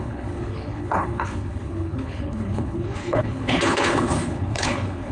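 Dishes and kitchen utensils being handled: several sharp clinks and knocks spaced unevenly, with a small cluster of them about three and a half seconds in.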